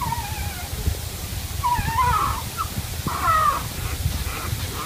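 Very young puppies squealing faintly in high, wavering cries, then giving a run of short squeaks about twice a second near the end: newborns crying while waiting for their mother.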